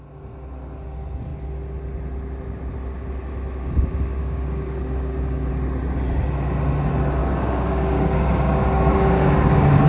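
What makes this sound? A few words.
excavator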